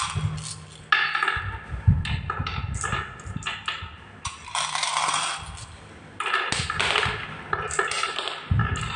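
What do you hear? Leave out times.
Glass marbles clicking and clinking as they are set by hand, one after another, into the carved cups of a wooden marble run track and knock against the marbles already there, in irregular clusters of sharp clicks.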